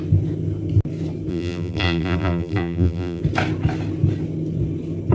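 A long, thin wooden rolling pin worked over starch-dusted dough on a countertop: soft rubbing with a few scattered light knocks and taps of the pin and hands.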